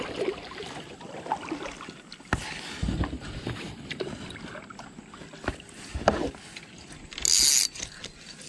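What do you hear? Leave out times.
Scattered knocks, clicks and rubbing from a plastic sit-on fishing kayak and the fishing gear being handled on board.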